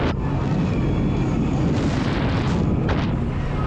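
Heavy wind rumble on the microphone over a boat running across the water, with two short hissing surges, one at the start and one about three seconds in.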